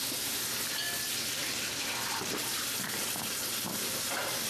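A steady hiss with a few faint, light taps scattered through it: a baby's fingers on a plastic high-chair tray, picking at Cheerios.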